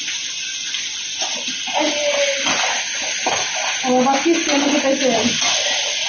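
Vegetable pieces frying in hot oil in a metal pan, sizzling steadily as a metal spatula stirs them, with several sharp clinks and scrapes of the spatula against the pan.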